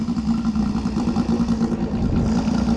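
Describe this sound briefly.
Saito FG-33R3 three-cylinder four-stroke petrol radial engine on a model aeroplane, running at a low idle.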